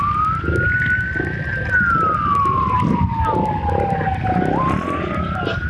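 Wailing siren sweeping slowly up and down over a low rumble of engines. The tone jumps up, climbs for about two seconds, then glides down for about three; the cycle runs through twice and the siren stops near the end.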